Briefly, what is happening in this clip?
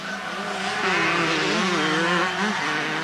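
Several two-stroke motocross bikes racing, their engines revving up and down in pitch as the riders climb, jump and corner.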